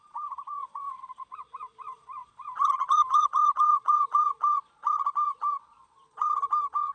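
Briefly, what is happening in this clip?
Zebra dove (perkutut) cooing.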